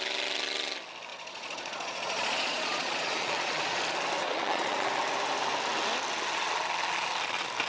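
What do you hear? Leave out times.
Demolition derby cars' engines revving hard and racing, pitches rising and falling as the cars drive around and ram each other. Several heavy knocks of collisions come through over the engine noise.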